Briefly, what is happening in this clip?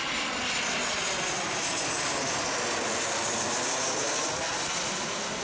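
Boeing 737 jet airliner on landing approach passing low overhead.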